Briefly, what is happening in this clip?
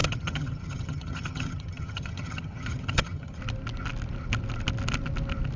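A bicycle riding over cobblestones and paving, picked up by a bicycle-mounted action camera: a steady low rumble with frequent sharp clicks and rattling knocks.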